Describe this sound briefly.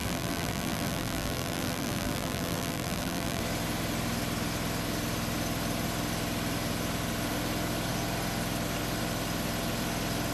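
An engine idling steadily at an unchanging speed.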